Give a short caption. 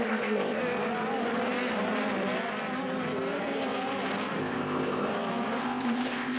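Several air-cooled Volkswagen Beetle autocross racers running together on a dirt track, their engines overlapping and rising and falling in pitch as they accelerate and lift through the corners.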